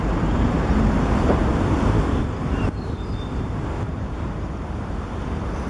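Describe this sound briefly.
Steady low rumble of motor traffic.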